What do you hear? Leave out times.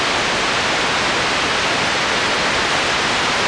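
Steady, even static hiss from an analog television tuned to a channel with no signal: the station has shut off its transmitter, leaving only noise.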